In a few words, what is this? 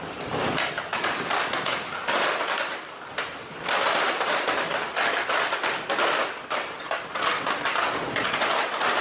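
lure packages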